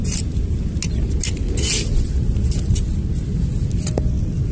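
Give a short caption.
Small hand rake with iron tines scratching through wet, clumpy beach mud while digging for a buried clam.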